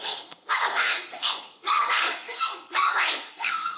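A child barking like a dog: a quick string of short, high yapping barks, about two a second.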